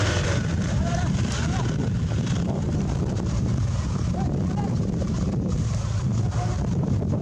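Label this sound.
jeep engine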